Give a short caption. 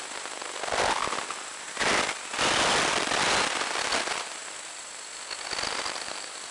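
Hiss and crackle of an analog FPV video link's audio channel from an RC plane, under a faint steady high whistle.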